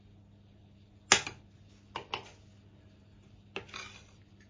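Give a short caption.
Metal spoon clinking and scraping against a glass mixing bowl while scooping cake batter.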